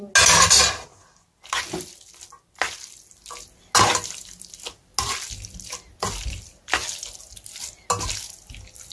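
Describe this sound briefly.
A utensil stirring and tossing spaghetti in cream sauce in a metal pot: irregular clatters and scrapes of metal on the pot with wet squelching of the coated pasta.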